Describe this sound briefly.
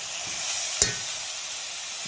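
Chunks of luffa frying and sizzling in oil in a stainless steel pot, stirred with a metal spoon that scrapes and clinks against the pot.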